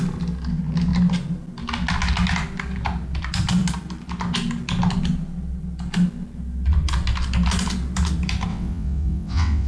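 Typing on a computer keyboard: quick runs of keystrokes in several bursts separated by short pauses, as code is entered.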